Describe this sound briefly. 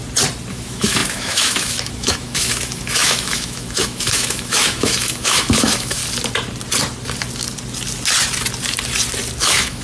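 Hands squeezing, pressing and folding a thick pink fluffy slime, giving faint, irregular sticky crackles and small pops.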